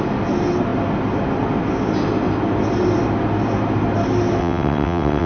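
Cabin of a Tobu 500 series Revaty electric train standing at a station: a steady low equipment hum with soft, intermittent hisses. Near the end comes one short, sharper hiss, like a release of compressed air.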